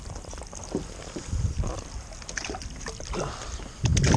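Fishing gear knocking and clicking against a plastic kayak while a feather rig is wound in. About four seconds in comes a louder, noisy rush as the hooked horse mackerel and a small mackerel splash at the surface beside the hull.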